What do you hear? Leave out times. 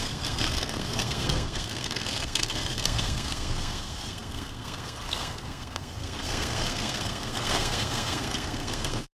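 Tornado wind and heavy rain heard from indoors through a window: a dense, steady rushing noise with a low rumble and scattered sharp clicks and knocks against the glass.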